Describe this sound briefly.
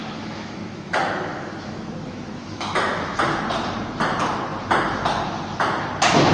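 Table tennis ball clicking off bats and a Stiga table.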